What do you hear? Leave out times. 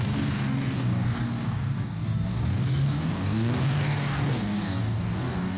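Several demolition-derby car engines revving up and down together, loud, with a few sharp bangs of impact.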